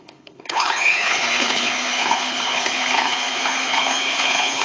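Electric hand mixer switched on about a second in, whining up to speed and then running steadily as its beater whips cream in a plastic jug. A few light clicks come just before it starts.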